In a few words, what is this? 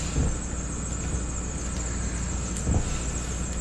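trading cards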